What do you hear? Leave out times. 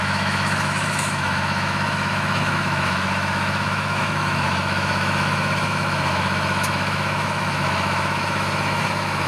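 John Deere 8410 tractor's six-cylinder diesel engine running steadily under load, with the New Holland BB9080 big square baler working behind it, picking up and baling corn stalks.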